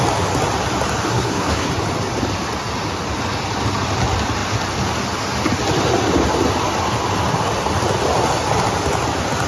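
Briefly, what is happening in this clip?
00 gauge model Class 73 and Class 153 trains running together on a layout: a steady whirring rush of their motors and wheels on the track, swelling and easing a little.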